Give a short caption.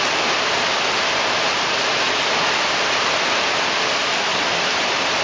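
Steady rushing of a shallow stream.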